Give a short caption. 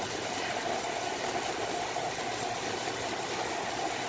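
Horizontal band sawmill running and cutting lengthwise through a thick squared timber, with the band blade and its electric drive giving a steady, unbroken whir.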